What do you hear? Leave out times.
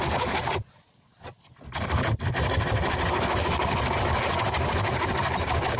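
Hand saw cutting through the bottom of a rotten pine door-frame jamb, in long runs of rapid back-and-forth strokes broken by short pauses.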